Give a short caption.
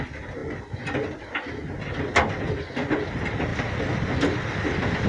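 Honey extractor spinning a load of honey frames in its steel tank as it gathers speed, a whirring rumble that grows steadily louder.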